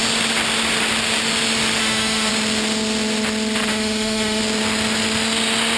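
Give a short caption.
QAV400 quadcopter's brushless motors (MT2212 980 kV) and cut-down 8-inch propellers, heard from the onboard camera in flight.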